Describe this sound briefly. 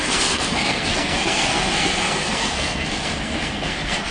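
Freight train of covered sliding-wall wagons and hopper wagons rolling past on the rails, the wheels clattering over the rail joints. The sound fades steadily as the train moves away.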